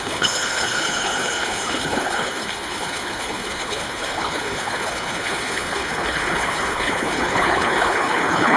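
Shallow stream running over a low concrete weir: a steady rush of water that grows louder over the last few seconds.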